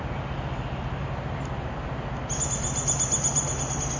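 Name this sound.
bird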